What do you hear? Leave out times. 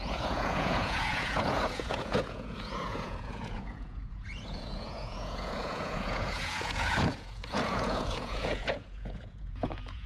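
Electric motor of a Redcat Camo TT Pro RC trophy truck whining up in pitch again and again as the throttle is punched, over the noise of its tyres on loose dirt.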